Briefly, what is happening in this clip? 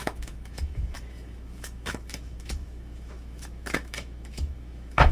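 Tarot cards being shuffled and handled: a scatter of short card clicks and flicks.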